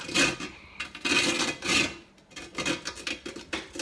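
A utensil scraping and rubbing bread crumbs across a metal pizza pan in a series of strokes, the loudest in the first two seconds, weaker ones after.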